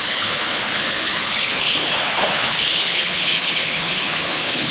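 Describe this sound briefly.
Radio-controlled monster trucks' electric motors and geartrains whining as they race on a concrete floor, the whine rising and falling in pitch with the throttle over a steady hiss.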